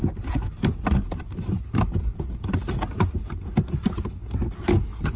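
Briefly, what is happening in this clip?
Irregular clicks, knocks and plastic rattles as the BMW F10's lower dash trim panel on the passenger side is handled and pulled down.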